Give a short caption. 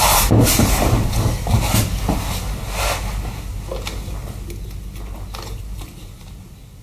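Hands handling a wiring harness and its plastic plug clip under a motorcycle's voltage regulator: scattered clicks and rustles.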